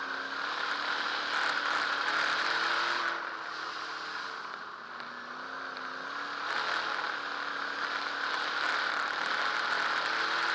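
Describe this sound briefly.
Dirt modified race car's engine heard from onboard as it laps a short dirt oval.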